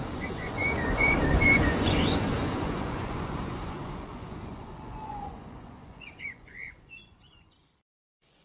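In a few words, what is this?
bird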